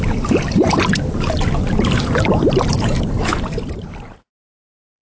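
Water sloshing and gurgling over a low rumble, with a few short rising notes; it cuts off abruptly about four seconds in.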